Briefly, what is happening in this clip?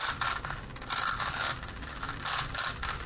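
GAN Megaminx being turned fast during a speedsolve: rapid plastic clicking and clacking of its faces, in quick runs with short pauses.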